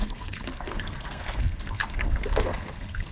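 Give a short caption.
Kayak paddling: water splashing and trickling off the paddle blades, with many small drips and splashes, over a steady low rumble.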